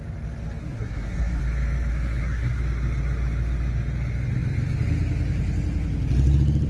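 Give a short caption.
Electric city tram moving alongside the platform at close range.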